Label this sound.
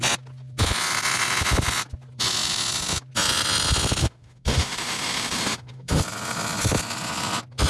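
metalworking tools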